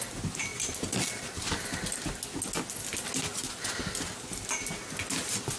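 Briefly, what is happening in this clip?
A dog chasing its leash: scattered scuffles and knocks of paws and leash on the floor.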